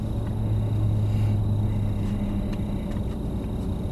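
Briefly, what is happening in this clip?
Dodge Charger idling, heard from inside the cabin: a steady low rumble with a faint hum.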